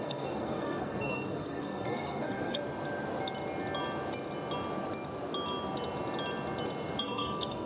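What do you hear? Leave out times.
Koshi chime, a bamboo tube with tuned metal rods struck by an inner clapper, swung by hand on its cord. It rings in a continuous run of overlapping bright tones over a steady background rush.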